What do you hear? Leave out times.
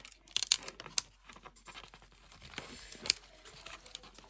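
Clear plastic packaging rustling and crinkling as it is handled, with scattered small clicks and a few sharper ones.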